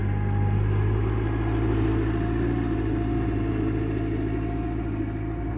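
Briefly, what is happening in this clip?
Bobcat 751 skid steer's diesel engine running steadily while it pushes snow with its bucket.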